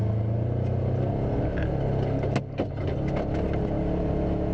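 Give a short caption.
Polaris Ranger XP 1000 Northstar side-by-side's engine running steadily under way, heard from inside its enclosed cab.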